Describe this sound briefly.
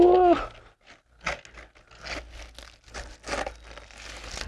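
Cardboard shipping box being pried open and its inner tray slid out: scattered scrapes, rustles and crinkles of cardboard and plastic wrapping.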